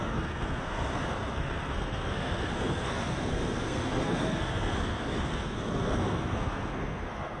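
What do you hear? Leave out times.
Model aircraft's motor and propeller whining in flight, heard from the onboard camera, with the pitch of the whine stepping up and dipping several times as the throttle changes. Wind rushes past the camera throughout.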